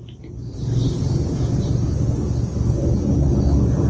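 A low, steady rumbling noise that fades in during the first second and then holds.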